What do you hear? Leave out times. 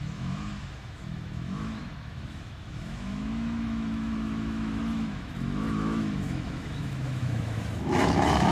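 Off-road engines of side-by-side UTVs and ATVs revving up and down again and again as they spin in loose sand.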